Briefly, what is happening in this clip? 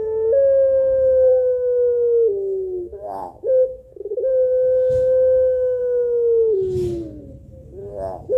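Female Barbary dove (puter) of the long-calling pelung type cooing.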